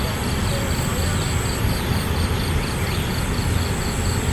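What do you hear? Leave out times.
Insects trilling in a rice paddy.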